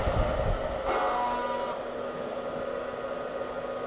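Wear-Ever Popcorn Pumper hot-air popper running steadily, its fan blowing hot air through green coffee beans early in the roast, before first crack. A low rumble fades out about a second in.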